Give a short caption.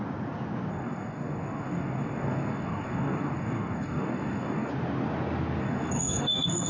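Steady outdoor city ambience with a rumble of road traffic.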